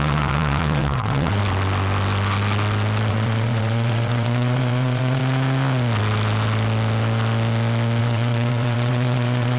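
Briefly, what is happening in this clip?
Daelim Roadwin 125 cc motorcycle engine pulling up through the gears.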